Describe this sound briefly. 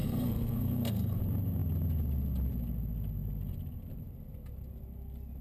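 Subaru WRX STI's turbocharged flat-four engine, heard from inside the cabin, revving up and dropping back over and over as the car is driven hard through an autocross course.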